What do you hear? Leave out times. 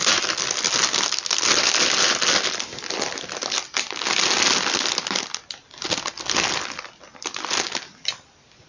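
Thin plastic packaging pouches crinkling as hands handle and fold them.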